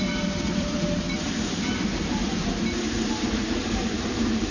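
Cab of a Lima-built Shay geared steam locomotive under way: a steady mechanical rumble, with a steam hiss that comes on about one and a half seconds in and grows louder about three seconds in as a backhead valve is worked.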